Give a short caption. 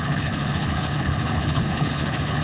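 MDW combine harvester running steadily while threshing grain: a constant diesel engine drone mixed with the rush of the threshing and cutting gear.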